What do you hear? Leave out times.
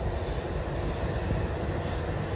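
A train on the rails.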